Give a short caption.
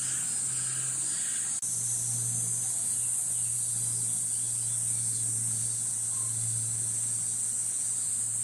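Cicadas buzzing in a steady, high-pitched chorus, with a low steady hum underneath.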